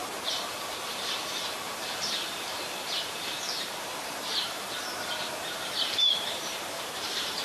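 Small birds calling in short, high chirps, about one or two a second, over outdoor background hiss, with one louder chirp about six seconds in. The sound cuts off suddenly near the end.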